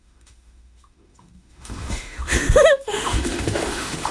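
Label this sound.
water splash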